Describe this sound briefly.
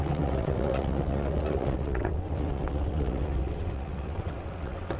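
Humvee's Duramax turbo-diesel V8 driving hard.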